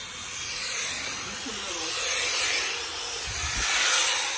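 Electric Tamiya TT01 radio-control touring cars running on an asphalt track: a whirring hiss of motors, gears and tyres that swells as a car passes close, about two to four seconds in.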